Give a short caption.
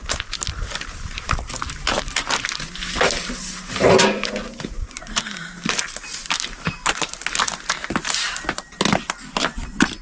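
Irregular knocks, clinks and thuds of things being handled and set down.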